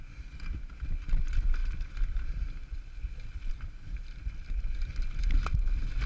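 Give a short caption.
Downhill mountain bike rattling at speed over a bumpy dirt trail, with wind rushing over the microphone and the chain and fork clattering.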